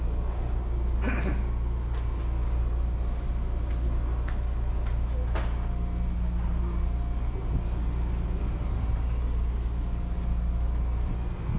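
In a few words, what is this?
hum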